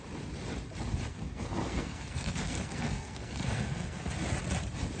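Plastic packaging crinkling and rustling in irregular bursts as it is pulled off a new stroller.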